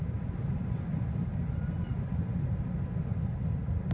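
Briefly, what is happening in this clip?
Steady low cabin rumble of an Airbus A380 descending on approach, heard from a window seat over the wing: engine and airflow noise with the flaps extended.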